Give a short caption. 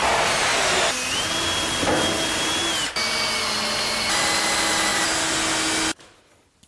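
Woodworking power tools running in several short stretches spliced together.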